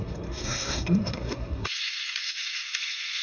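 Rustling and rubbing as a paddle overgrip and its plastic wrapper are handled. About one and a half seconds in, the sound changes abruptly to a thin steady hiss with a couple of faint clicks.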